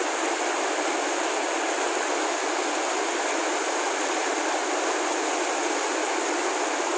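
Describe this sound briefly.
Shallow rocky river running, a steady, even rush of flowing water.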